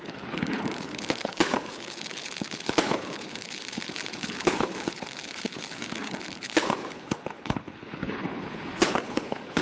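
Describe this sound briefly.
Mad Ox Reaper Drone 200-gram fireworks cake firing shot after shot.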